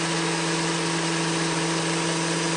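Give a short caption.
Blender motor running steadily at constant speed, pureeing a liquid pepper-and-spice marinade in its jar.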